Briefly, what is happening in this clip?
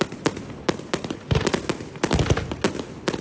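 Fireworks display.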